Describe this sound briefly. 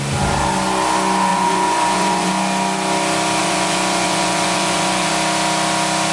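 DN Solutions DNM 5700L vertical machining center milling a solid bar of 316 stainless steel dry, without coolant: a loud, steady whine of the cutter in the metal, made of several fixed pitches.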